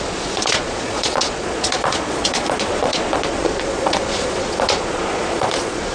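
Footsteps of two people walking on a hard floor: a quick, irregular run of sharp heel clicks.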